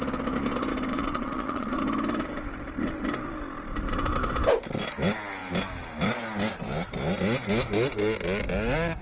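Kawasaki KX100 two-stroke dirt bike engine running steadily under way. About four and a half seconds in it changes to repeated revving, rising and falling in pitch, as the bike pulls away across grass.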